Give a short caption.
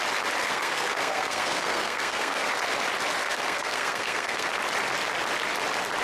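Concert hall audience applauding.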